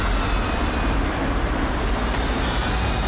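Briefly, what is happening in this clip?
E-flite Sbach 342 radio-controlled model plane's motor and propeller whining in flight.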